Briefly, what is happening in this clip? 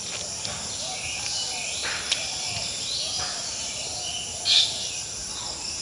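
Steady high-pitched insect chorus.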